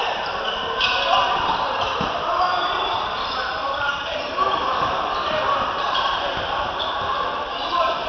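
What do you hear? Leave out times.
Basketball game sounds in a large gym: a ball bouncing on the hardwood court under a steady mix of players' and spectators' voices, with a few sharper thumps.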